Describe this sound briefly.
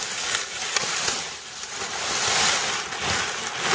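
Dry corn stalks and leaves rustling and crackling as they are gathered up and carried by the armful, with a sharp snap now and then.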